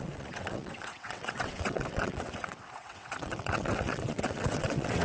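Feet in rubber waders wading through shallow creek water: a steady run of splashes that grows louder toward the end.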